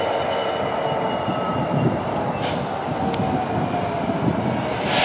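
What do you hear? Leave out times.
A Class 66 diesel locomotive hauling a Class 803 unit slowly round a tight curve.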